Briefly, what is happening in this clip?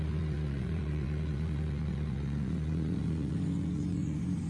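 Kawasaki Z1000 inline-four engine breathing through an Austin Racing GP1R aftermarket dual exhaust, idling steadily.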